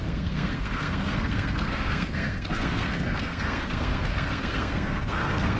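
Mountain bike riding fast down a dirt trail, heard through an action camera's microphone: a steady low rumble of wind on the microphone over the tyres on dirt and the bike rattling.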